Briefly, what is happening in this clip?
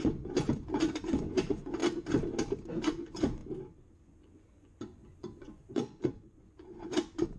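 Ratcheting lever chain hoist being cranked, clicking in fast runs as it tightens the chain that pulls giant bolt cutters closed on a hardened lock shackle.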